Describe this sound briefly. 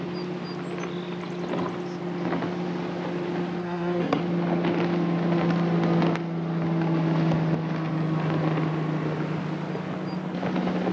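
Bass boat's big outboard motor running at high speed as it passes. It grows louder to a peak mid-way, with its pitch sinking slightly as it goes by.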